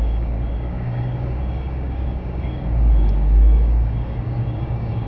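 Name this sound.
vehicle engine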